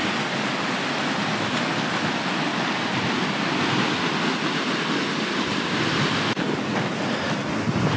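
Steady rushing noise, with gusts of wind buffeting the microphone about seven and a half seconds in.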